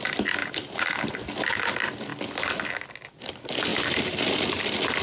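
Plastic cereal bag liner crinkling as it is squeezed and handled, then, a little past halfway, the cereal pouring out of the bag into a bowl with a denser, steady crackle.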